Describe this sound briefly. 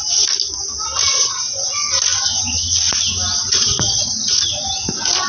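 Thin bamboo strips being split apart by hand.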